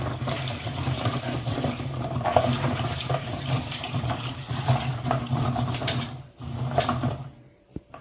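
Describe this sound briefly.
Water pouring and splashing into a plastic bowl of green olives while a hand swishes and rubs the olives, rinsing the lime off them after their lime soak.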